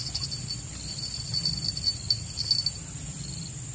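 Insects chirping: a steady high-pitched buzz, with a rapid pulsed chirping that fades out about three seconds in.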